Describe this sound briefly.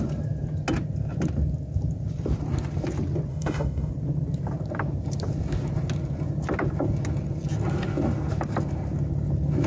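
Fishing net being paid out over the side of a wooden outrigger boat: irregular sharp knocks and clicks as the net and its floats and weights strike the hull.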